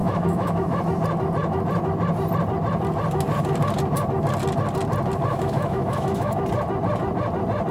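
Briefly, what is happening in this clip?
Steady jet-engine and air-conditioning hum inside an Airbus A319 cabin, heard from a window seat over the wing while the aircraft stands near the stand.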